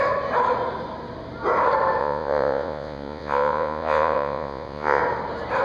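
Australian Shepherd barking repeatedly, about eight loud barks in quick succession with short gaps between them, as it runs an agility course.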